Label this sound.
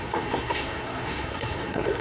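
lathe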